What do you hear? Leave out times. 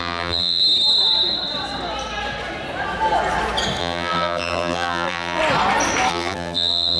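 Spectators talking and calling out in a large gym, with a basketball bouncing on the hardwood court.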